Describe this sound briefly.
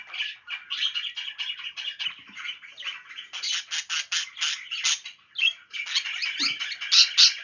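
Caged pet budgerigars chattering.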